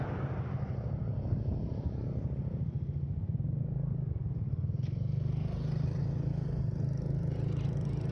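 Motorcycle engine running steadily at cruising speed, with wind and road rumble on the microphone as the bike rides along.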